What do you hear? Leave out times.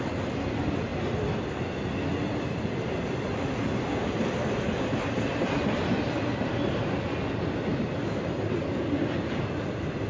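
Intermodal freight train passing close by: steel wheels of the well cars, loaded with double-stacked containers and trailers, rolling steadily over the rails, a loud, even rumble with faint ringing tones above it.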